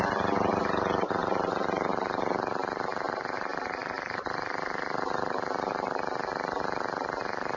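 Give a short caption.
Laser-propelled lightcraft in powered flight.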